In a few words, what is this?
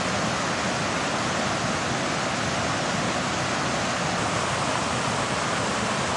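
stream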